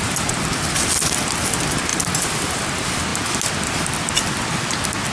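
Wood campfire crackling: scattered sharp pops over a steady soft hiss, the sharpest pop about three and a half seconds in.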